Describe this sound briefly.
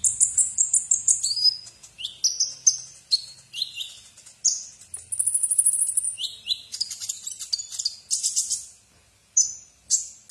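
Male Van Hasselt's sunbird (kolibri ninja) singing without a break: rapid high-pitched chirps and twittering phrases, with a few longer buzzy trills and short clearer whistled notes.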